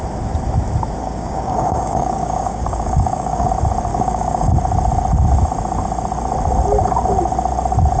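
Muffled noise from a camera held underwater: a steady hum under irregular low thumps, with a sharp click about one and a half seconds in.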